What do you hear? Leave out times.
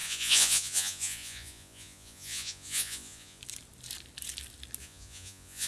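Clear slime packed with small plastic flower charms being squeezed, folded and stretched by hand: a run of sticky crackles and crunchy pops.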